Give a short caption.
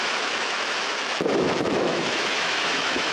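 Fireworks display.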